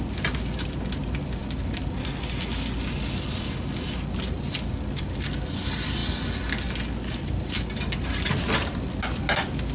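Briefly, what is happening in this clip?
Crinkling and rustling of transparent plastic covering film being handled and trimmed, with scattered clicks and light knocks of tools on a wooden workbench, over a low steady hum.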